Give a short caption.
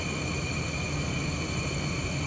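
Window air conditioner running steadily: an even rush of air from its fan over a low hum, with a steady high tone on top.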